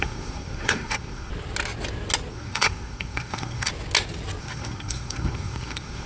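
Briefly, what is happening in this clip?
Plastic snap clips of a TV remote control's case clicking and cracking as the two halves are pried apart: a string of sharp single clicks, bunched closely together in the later part.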